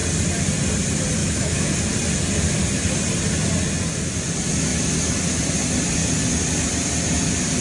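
Steady, loud drone of a military jet transport aircraft heard from inside its cargo hold: a low engine hum under an even rush of noise, holding level throughout.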